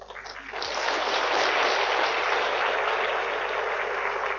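Audience applauding: clapping swells up within the first second and then holds at a steady level.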